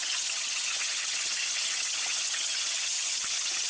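Breaded vegetarian chicken patties deep-frying in hot vegetable oil: a steady sizzling hiss with tiny crackles. The sound cuts off suddenly near the end.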